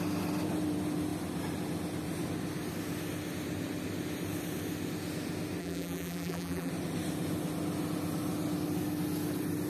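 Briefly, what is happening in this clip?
Diesel engines of heavy construction machinery running steadily, a constant hum held at one pitch.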